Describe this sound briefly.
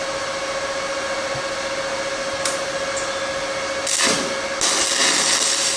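Stick welding with 7018 electrode at 120 amps on a Lincoln Sprinter 180Si inverter.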